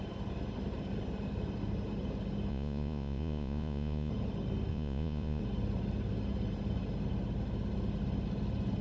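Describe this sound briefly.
A ferry's engine running steadily.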